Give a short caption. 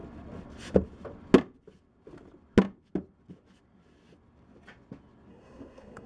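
Plastic engine cover being fitted over the engine by hand: scattered knocks, clicks and rubbing of plastic as it is worked into place.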